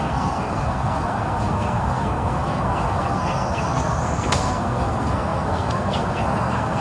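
Outdoor ambience: a steady rushing background noise, with small birds chirping in short, repeated notes throughout. About three and a half seconds in there is a rising whistle, and it ends with a sharp click.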